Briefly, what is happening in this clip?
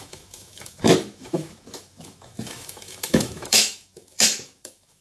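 A hand tool knocking and scraping against the lid of a plywood shipping crate as it is worked at, with irregular sharp knocks and cracks.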